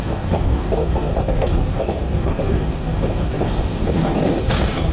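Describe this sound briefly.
Paris RER commuter train running on the rails.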